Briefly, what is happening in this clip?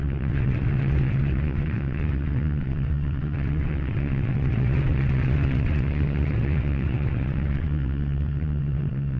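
Motorcycle engine running at a steady cruising speed, heard from a camera mounted on the moving bike, with heavy wind rush over the microphone.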